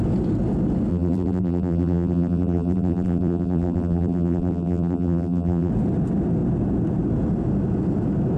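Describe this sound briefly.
Jet airliner heard inside the cabin during the landing rollout.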